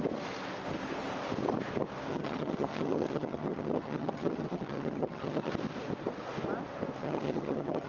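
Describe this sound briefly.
Motorboat engine running steadily under way, with water rushing past the hull and wind buffeting the microphone.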